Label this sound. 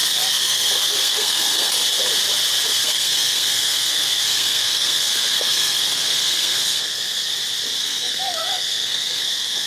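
insects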